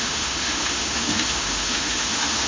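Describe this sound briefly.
Battered potato wedges frying in hot oil in a frying pan: a faint, steady sizzle with a few small pops and crackles scattered through it.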